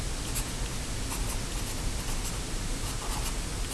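Marker pen writing letters on paper: a series of short, faint scratchy strokes.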